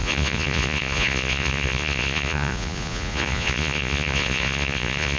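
Manual office typewriter being typed on rapidly, a dense run of key clacks that stops for about a second near the middle and then starts again. It sits over the steady hiss, high whine and low hum of an old optical film soundtrack.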